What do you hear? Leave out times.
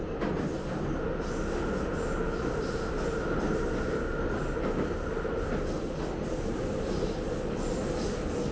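Metro train running, heard from inside the carriage: a loud, steady rumble of wheels and traction motors.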